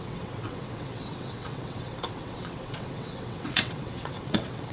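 A handful of small, sharp metal clicks as a lens spanner is worked into the slots of the shutter retainer ring of a Kodak Retina II camera, the loudest just under four seconds in.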